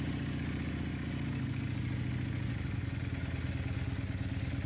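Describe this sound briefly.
Motorcycle engine idling steadily.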